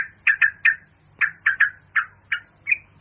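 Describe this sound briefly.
Yellow-vented bulbul calling: bubbly chattering phrases of quick, short notes, coming in bursts with brief pauses between, over a faint low hum.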